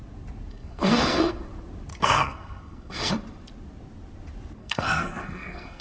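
An elderly man's slow, heavy breathing: four audible breaths spread over a few seconds, each a short rush of air.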